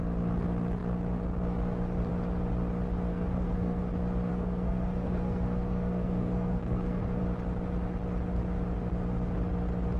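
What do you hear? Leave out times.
Motorcycle engine and exhaust running at a steady road cruise, the engine note holding one even pitch.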